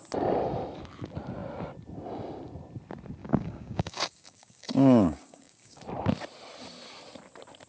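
A man eating, with a single drawn-out, falling "mmm" of pleasure about five seconds in and softer mouth and breathing sounds around it.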